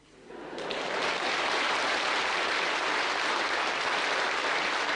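A large audience applauding, swelling from silence over the first second into steady, dense clapping.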